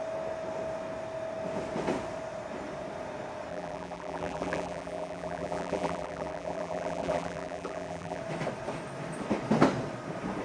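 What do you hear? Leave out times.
Odakyu 8000 series electric train car 8109, with field-chopper control, running on jointed rail.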